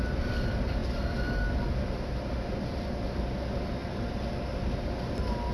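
Jōban Line commuter train running, heard inside the passenger car: a steady rumble of wheels on rails and car noise, with a faint thin high tone coming and going.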